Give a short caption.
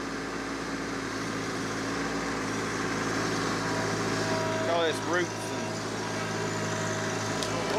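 TYM T264 subcompact tractor's three-cylinder diesel running under load as its loader grapple digs into dirt and roots.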